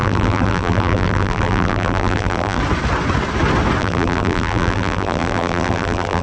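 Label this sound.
wind noise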